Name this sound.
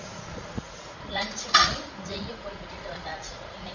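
steel containers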